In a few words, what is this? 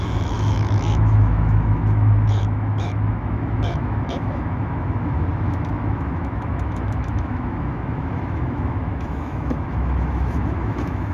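car engine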